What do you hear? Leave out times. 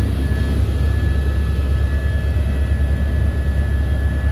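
Small aircraft in flight heard from inside its cabin: a steady, deep engine and rotor/propeller drone with a thin steady whine above it.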